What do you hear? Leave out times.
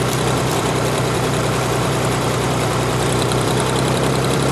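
1946 Oliver 70 row-crop tractor's six-cylinder engine running steadily as it drives along, heard close to its upright exhaust stack.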